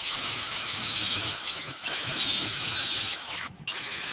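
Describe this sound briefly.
Angle grinder running under load, grinding down a cast aluminium knife handle held in a vise.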